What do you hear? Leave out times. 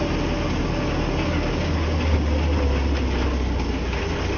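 Old tractor engine running under load while driving on the road, towing a heavily loaded tipping trailer in third gear, with a steady whine over the low rumble.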